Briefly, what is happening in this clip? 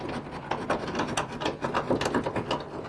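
Irregular clicks and light metallic rattles as a small C-clamp is handled and fitted onto a thin 1 mm sheet-steel patch, with the slit steel flexing and tapping against the truck's cab.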